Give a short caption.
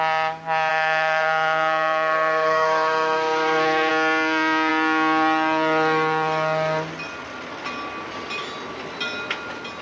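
Diesel locomotive air horn blowing one long steady blast as the train approaches a grade crossing.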